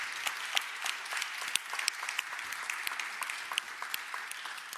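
Audience applauding: many hands clapping together, fading near the end.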